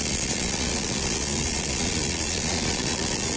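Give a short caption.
Double-decker express coaches rolling past at speed: a steady rumble and rush of wheels on rail.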